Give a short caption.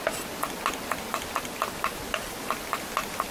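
Cleaver chopping garlic cloves on a round wooden chopping board. A few scattered chops come first.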